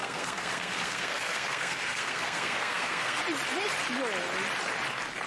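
Studio audience laughing and applauding in one continuous wash of crowd noise that dies down near the end. A short vocal sound with sliding pitch comes about three and a half seconds in.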